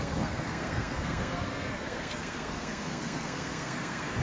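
Steady road and traffic noise from a moving vehicle, an even low rumble.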